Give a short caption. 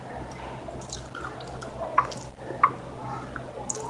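A plastic water bottle being handled, with a few short sharp clicks and small crinkles.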